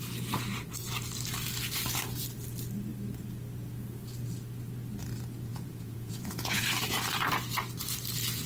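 Pages of a paperback booklet being turned and handled: faint paper rustling at first, then louder rustling and crinkling over the last two or three seconds.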